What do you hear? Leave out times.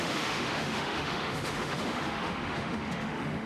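Thunder from a close lightning strike.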